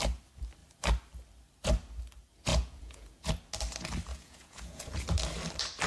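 Soft butter slime being kneaded and pressed by hand, giving sharp, irregular pops and clicks. The pops come about once a second at first and crowd together over the last couple of seconds.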